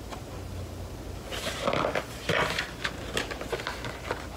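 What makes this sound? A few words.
book pages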